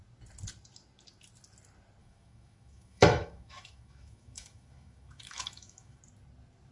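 Raw marinated chicken drumsticks set down one at a time on the grill plate of an air fryer basket: a few soft, wet knocks, with one louder knock about three seconds in.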